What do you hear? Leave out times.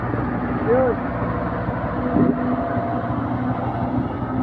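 Motorcycle engine and a cargo truck's engine running at road speed with tyre and road noise.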